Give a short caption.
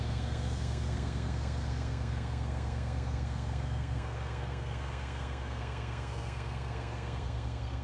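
Heavy diesel trucks pulling a loaded semi-trailer away under load, their engines a steady low drone that fades as they recede.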